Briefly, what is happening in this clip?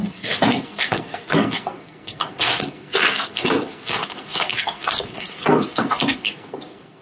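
A knife sawing through a tray of freshly baked, crisp layered börek pastry, making rapid crackling crunches.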